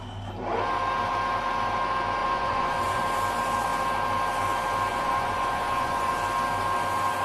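Metal lathe spinning up about a second in, then running with a steady whine and hum. A steel tube turns in the chuck while it is rubbed clean by hand, adding a hiss from about three seconds in.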